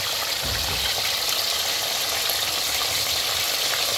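Steamed chicken frying in hot oil in a karahi, a steady sizzle.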